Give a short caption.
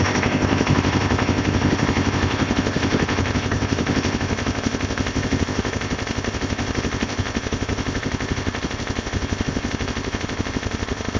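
Yamaha TW200's air-cooled single-cylinder four-stroke engine.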